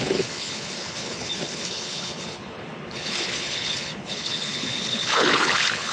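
Steady hiss of wind and water, with a hooked bass splashing at the surface near the end as it is reeled in close to the boat.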